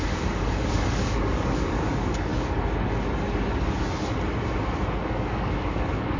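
Steady road noise of a car driving at speed, heard from inside the cabin: tyres on asphalt and the engine, heaviest in the low end.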